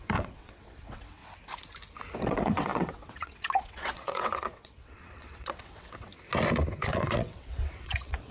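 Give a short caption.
Water splashing and dripping in irregular bursts.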